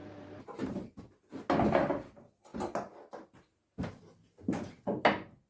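Hand tools working on wood: a series of short, irregular scraping and knocking strokes with brief gaps between them. A steady hum stops shortly in.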